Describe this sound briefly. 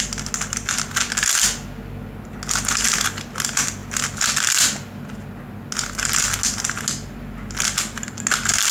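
Stickerless 3x3 speedcube being turned by hand.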